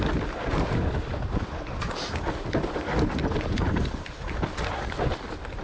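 Mountain bike riding a rough, muddy trail: steady wind buffeting on the microphone, with many quick rattles and knocks from the bike over roots and ruts.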